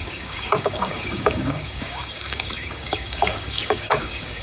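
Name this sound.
batter mixing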